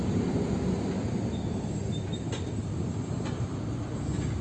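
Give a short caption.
Heavy trucks in street traffic, a fuel tanker truck among them: a steady low rumble of engines and rolling tyres.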